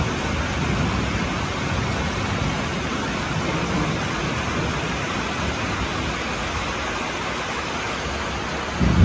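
Heavy rain pouring down steadily, an even hiss. Near the end a sudden, louder low rumble sets in over it.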